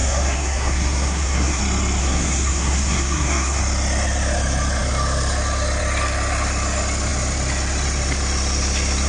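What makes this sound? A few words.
excavator engine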